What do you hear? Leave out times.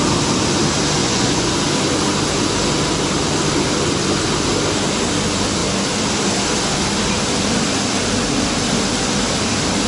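PCB (motherboard) crushing and sorting line running: a steady, loud machine noise with a faint constant hum.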